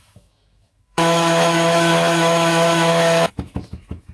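A power tool running on wood for about two seconds, a steady pitched motor hum that starts and stops abruptly, followed by a few short rubbing strokes. The work is cutting and fitting wooden plugs to cover screw heads in skirting board.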